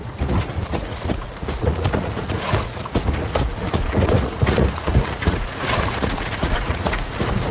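Hooves of a single horse clip-clopping at a walk on a dirt track as it draws a wooden cart, an irregular run of knocks over a low rumble.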